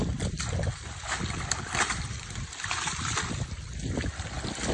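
Wet water hyacinth and weeds pulled and shuffled by hand in shallow water, rustling and splashing irregularly, over a low rumble of wind on the microphone.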